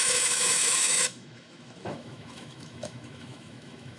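Aerosol parts-cleaner can sprayed in one loud hiss lasting about a second onto an oil pump pickup tube and screen, washing old oil off it. A couple of faint knocks follow.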